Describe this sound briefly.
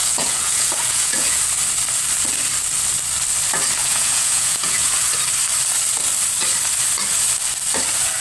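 Shelled green mussels frying in oil in an aluminium wok with a steady sizzle, while a metal spatula stirs and scrapes them, clicking irregularly against the pan.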